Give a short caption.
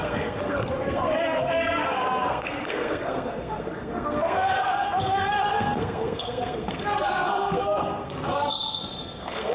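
A basketball bouncing on an indoor court, with players' voices calling out in a large, echoing sports hall.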